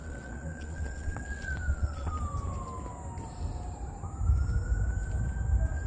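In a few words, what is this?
siren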